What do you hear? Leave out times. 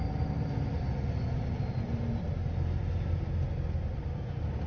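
Scania OmniLink I CL94UA city bus heard from inside the cabin.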